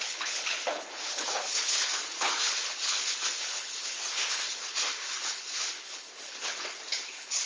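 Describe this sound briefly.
Hands rubbing and patting the bare skin of a back.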